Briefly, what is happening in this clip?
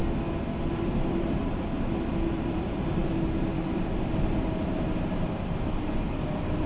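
Steady engine and road rumble of a moving vehicle, heard from inside its cab.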